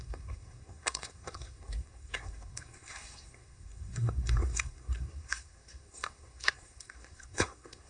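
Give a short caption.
A person eating a ripe banana close to the microphone: soft chewing with many small wet mouth clicks and smacks.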